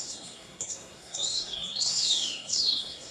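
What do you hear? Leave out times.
Birds singing.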